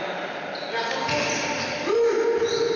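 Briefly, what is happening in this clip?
Indoor football (futsal) game in a reverberant gym: players calling and shouting to each other, shoes squeaking on the court floor and the ball thudding.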